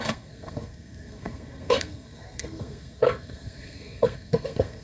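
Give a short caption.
Metal ladle knocking and scraping against a metal cooking pot while greens are stirred and scooped out: irregular clinks, some ringing briefly.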